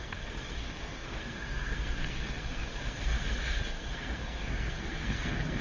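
Wind buffeting the camera microphone of a skier going downhill, with the steady hiss of skis sliding over packed snow.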